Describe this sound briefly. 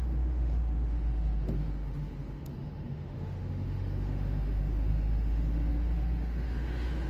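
Car driving on a road, heard from inside the cabin.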